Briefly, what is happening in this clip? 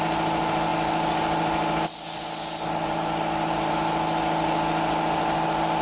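Gravity-feed automotive paint spray gun hissing as it lays a control coat of candy base colour on a car's hood, over a steady machine hum.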